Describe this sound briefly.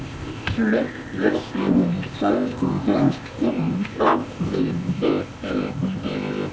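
Two small dogs growling in a run of short growls as they tug against each other on a cloth toy.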